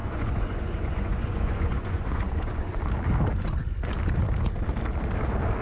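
Wind rumbling on the microphone during a mountain-bike ride, over a steady hiss of tyres on a dirt trail. Scattered sharp clicks and rattles run through it.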